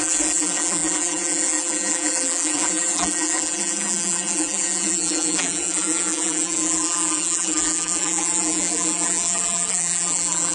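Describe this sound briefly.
Steady electric machine hum with several even tones and a high whine, consistent with a CNC router running in the workshop. A few light clicks sound through it.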